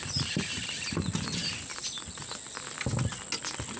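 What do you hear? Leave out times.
Light rain pattering on a lake surface, with irregular splashes and thumps from a large tilapia being fought on a bamboo pole. A steady high-pitched whine runs underneath.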